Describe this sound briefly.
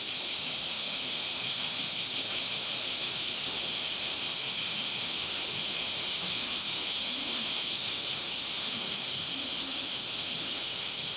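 A steady chorus of cicadas: a dense, high buzz that pulses rapidly and does not let up.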